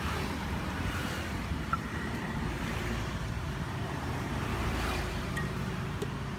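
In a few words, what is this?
traffic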